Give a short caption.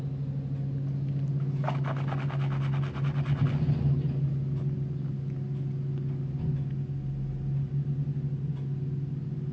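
Diesel engines of a small ride-on tandem road roller and a backhoe loader running steadily at road works, heard through window glass.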